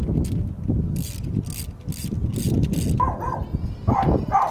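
A socket ratchet clicking in short strokes, about every half second, as the 10 mm coil-pack bolts are loosened, over a steady low rumble. From about three seconds in come a few short, high-pitched yelps.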